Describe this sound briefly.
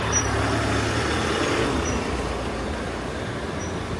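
A motor vehicle passing on the road.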